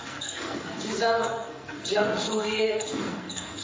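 A voice speaking in a large, echoing hall, with a few short knocks or taps scattered through it.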